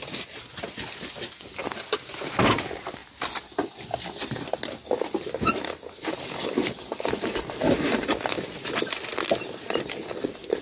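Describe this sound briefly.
Goats feeding from a trough of dry chopped straw: irregular rustling, crunching and soft clicks as they nose through and chew it.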